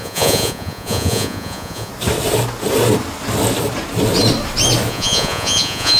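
Coarse-toothed hand saw (a squash saw) cutting through a large, thick-skinned Angola squash, with rasping back-and-forth strokes about two a second.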